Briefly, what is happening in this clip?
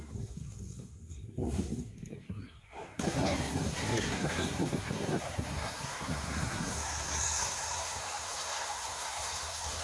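Wind buffeting the microphone in rough gusts.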